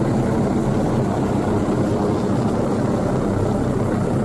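Helicopter passing low overhead, its rotor and engine noise loud and steady.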